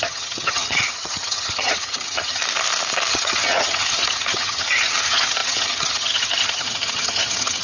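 Chopped shallots, green chillies and curry leaves sizzling in oil in a clay chatti as they are stirred while sautéing until soft: a steady frying hiss with scattered sharp clicks.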